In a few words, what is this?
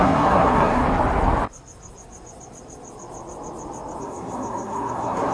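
car engine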